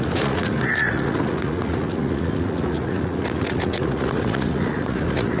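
A palm squirrel nibbling a biscuit held in someone's fingers: faint, scattered small crunching clicks, thickest from about three seconds in as it starts biting. One short call sounds in the background a little under a second in.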